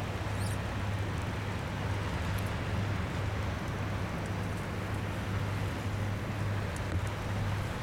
Wasted Sound from the head of the KNSM.
Noord-Holland, Nederland, 4 December, ~13:00